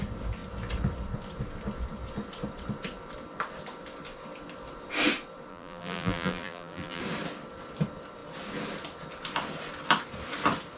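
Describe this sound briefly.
A spoon stirring a thick mash of cooked soybeans, salt and koji in a bowl.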